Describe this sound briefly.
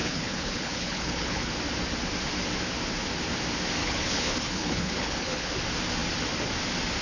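Steady rushing rumble of a Metro-North M2 electric multiple-unit railcar running at speed, heard from on board.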